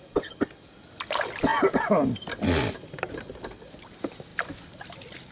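Clicks and knocks of fishing gear being handled close to the microphone, with a short throaty vocal sound about one and a half seconds in and a brief rush of noise just after it. Crickets chirp faintly behind.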